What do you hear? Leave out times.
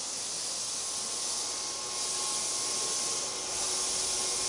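Meitetsu electric trains at the platform.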